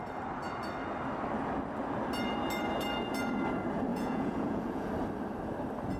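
PCC streetcar rolling past close by on its rails: a rumble swells to its loudest about two and a half to three and a half seconds in, then eases off. Short high ringing tones come in pulses around the loudest part.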